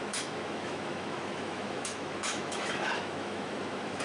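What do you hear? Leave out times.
Scattered metallic clinks and knocks, about seven in all, from the parts of a BioForce home gym machine being handled while its cable pulleys are adjusted, over steady background noise.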